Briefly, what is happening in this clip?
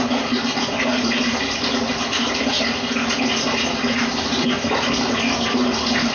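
Water bubbling and splashing steadily in a goldfish aquarium, over a constant low hum.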